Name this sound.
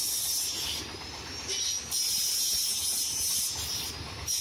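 compressed air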